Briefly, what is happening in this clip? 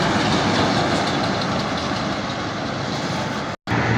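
Heavy trucks driving past on a highway: diesel engines running with tyre and traffic noise, changing abruptly a few times.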